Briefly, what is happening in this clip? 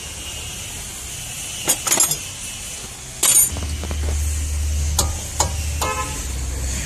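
Spanner and hand tools clinking and knocking on the metal of a Maruti Celerio's front brake caliper and hub while the caliper is being unbolted to get at the worn front wheel bearing. The clinks come singly and scattered.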